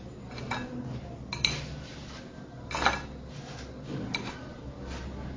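Fried chops being set down one at a time on a plate, with about five separate light clinks against the plate, each ringing briefly.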